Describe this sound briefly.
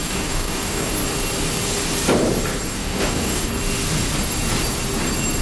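Loud steady rushing noise of an interior fire attack inside a burning aircraft-fuselage fire trainer.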